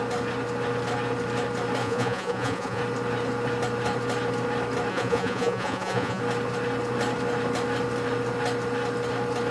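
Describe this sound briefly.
Metal lathe running steadily, its motor and gearbox giving a constant hum.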